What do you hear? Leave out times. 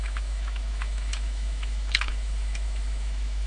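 Computer keyboard typing.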